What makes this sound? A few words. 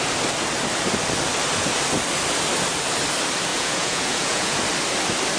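waterfall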